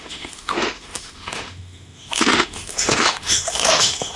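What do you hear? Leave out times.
Close-miked chewing and crunching of fried puri: a dense, irregular run of crisp crunches.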